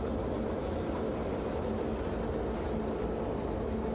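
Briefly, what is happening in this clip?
Pair of JNR EF63 electric locomotives running slowly past on the track: a steady hum over a low rumble of wheels on the rails.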